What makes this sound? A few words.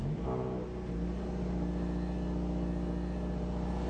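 car engine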